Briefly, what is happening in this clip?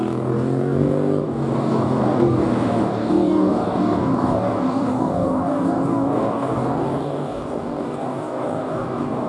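Several racing lawn mowers' small engines running hard together, their pitches climbing and dropping as they throttle up and back off. The combined sound grows louder and fades a few times.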